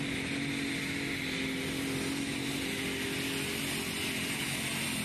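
Unlimited Super Stock pulling tractor's multi-turbocharged diesel engine running steadily at the line before a pull, with no revving.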